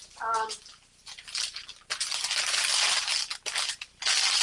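Packaging being torn open and crinkled by hand, in a few noisy stretches that grow loudest near the end.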